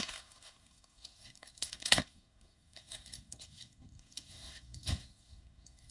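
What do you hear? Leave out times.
Dry twigs and brushwood snapping and crackling in irregular sharp cracks, with rustling between them, as sticks are broken off the bushes to feed a small twig fire that is just catching.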